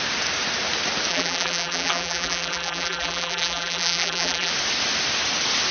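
Heavy downpour: a steady hiss of rain with scattered drop ticks, growing louder near the end.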